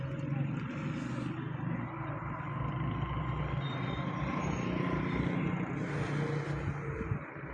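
A motor vehicle engine running steadily, a low hum with a fast even pulse, easing off slightly near the end.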